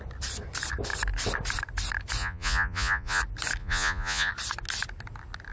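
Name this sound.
spray can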